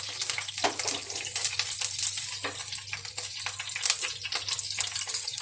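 Curry leaves sizzling and crackling in hot coconut oil in a frying pan, a steady hiss with many small pops that gets quieter toward the end.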